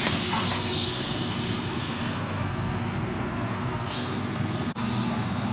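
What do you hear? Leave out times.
Outdoor ambience of insects buzzing steadily, over a low hum, with a few brief dropouts.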